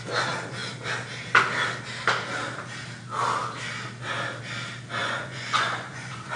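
Hard, rapid breathing and gasping of an athlete out of breath from burpees and hang power cleans, a sharp breath about every second, over a steady low hum.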